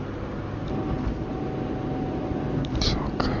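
Low steady rumble of a moving car, heard from inside the cabin, with a soft whispered "yes" near the end.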